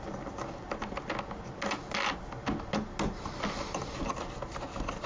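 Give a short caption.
Small clicks and taps of a bolt, washer and plastic parts being handled while they are fitted to a snowblower's plastic chute mount.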